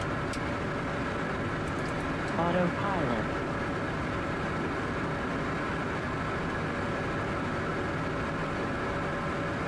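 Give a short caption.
Steady cockpit noise of a Cessna Citation M2 jet in flight: engine and airflow noise with steady high tones.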